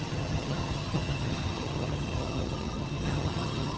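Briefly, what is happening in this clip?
Aircraft engine whine.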